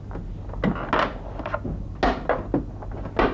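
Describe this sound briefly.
Mahjong tiles clacking on a wooden table as players discard and shuffle them.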